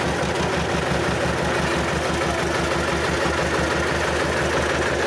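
Small tandem road roller's diesel engine running steadily, with an even, low pulsing beat.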